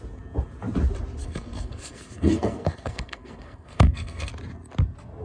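Handling noise on a phone's microphone: fingers rubbing and scratching against the phone as it is moved and held, with a few sharp knocks, the loudest about four seconds in.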